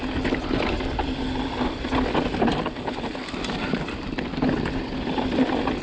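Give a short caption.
Mountain bike descending a dirt singletrack heard from a handlebar-mounted camera: wind rushing over the microphone, tyres on dirt and the bike rattling over small bumps.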